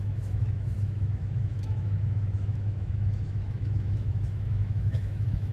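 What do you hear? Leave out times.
A steady low rumble that runs unbroken, with a few faint ticks and no voices over it.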